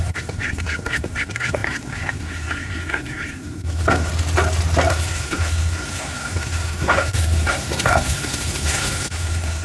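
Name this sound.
dishes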